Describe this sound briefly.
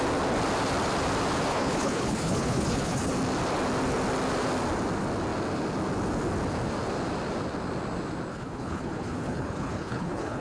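Onboard sound of a Dynam Tiger Moth electric RC biplane in flight: a steady rush of wind over the camera, with the faint hum of its electric motor underneath.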